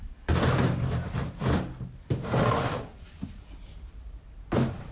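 Hard plastic ammo boxes being lifted out of a vehicle's load bay and set down: a clatter of knocks and scrapes over the first few seconds, then a single sharp knock near the end.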